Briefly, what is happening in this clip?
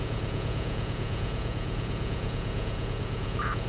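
1971 American LaFrance Aero Chief fire truck's engine idling steadily, heard from inside the open cab.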